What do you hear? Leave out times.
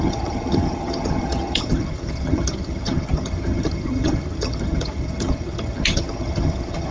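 Toy Miele washing machine's small drum motor running faintly with a steady hum and light, irregular ticking as the drum tumbles foamy water.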